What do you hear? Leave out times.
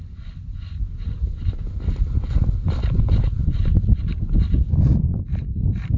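Wind buffeting the microphone in a small boat on open sea, a steady low rumble.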